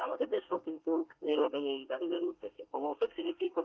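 Speech only: a voice talking in Bengali with hardly a pause, over a faint steady low hum.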